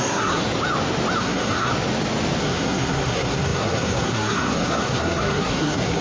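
A bird calling faintly in two runs of short arched notes, four about half a second apart and then, after a pause, three more, over a steady low hiss.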